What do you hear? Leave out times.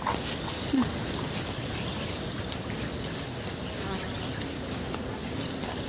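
Insects buzzing steadily in a high, slowly pulsing chorus.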